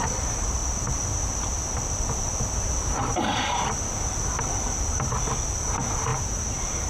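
Steady high-pitched drone of crickets, with scattered faint clicks and a brief louder crunching scrape about three and a half seconds in as a Glock 78 field knife's unsharpened blade works through a plastic bucket.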